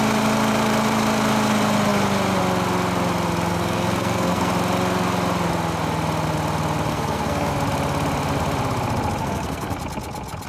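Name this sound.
lawn mower engine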